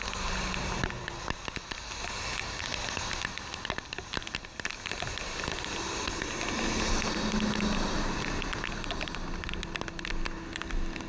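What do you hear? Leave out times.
Motorcycle engine running at speed in heavy rain.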